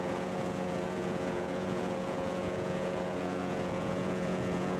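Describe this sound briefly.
Airboat's engine and large air propeller running loud and steady at speed, a dense drone of many engine tones over rushing air.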